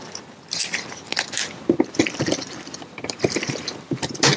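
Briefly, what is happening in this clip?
Scattered light clicks and taps of small metal parts and screws being handled against an aluminium carburettor on a steel bench.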